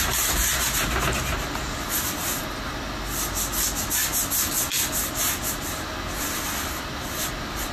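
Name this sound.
canvas scrubbing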